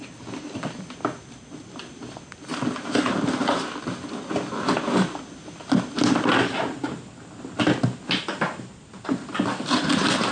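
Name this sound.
cat scratching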